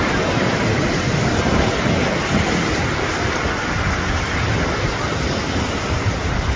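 Steady wash of ocean surf breaking in the shallows, with wind rumbling on the microphone.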